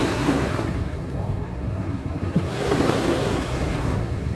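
Strong river current running fast, with wind gusting on the microphone in swells.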